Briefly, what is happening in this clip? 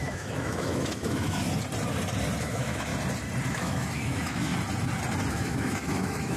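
New Holland 315 small square baler running behind a Kubota tractor while baling hay, with the baler's mechanism and the tractor's engine together making a loud, steady mechanical noise.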